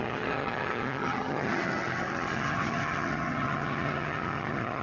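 VW drag car engine at full throttle as the car runs down the drag strip. Its pitch steps down about two seconds in, like a gear change, then holds steady.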